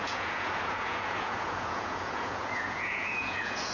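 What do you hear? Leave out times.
Small birds chirping in short, scattered calls over a steady low background rumble.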